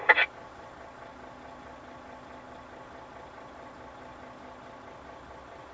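Truck engine idling, a low steady hum heard from inside the cab. A brief burst of CB radio chatter cuts off about half a second in.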